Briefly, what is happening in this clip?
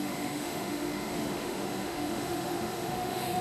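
Machinery of a steel-wire-reinforced PE pipe production line running.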